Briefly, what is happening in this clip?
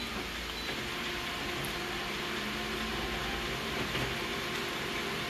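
Office colour photocopier running a copy job.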